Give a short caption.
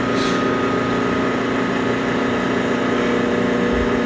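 Capacitor-run electric fan motor switched on through a variable speed controller: a click.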